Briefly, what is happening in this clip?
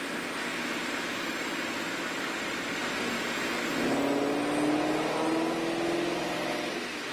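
Supercharged 5.0-litre Coyote V8 of a 2016 Mustang GT making a full-throttle dyno pull.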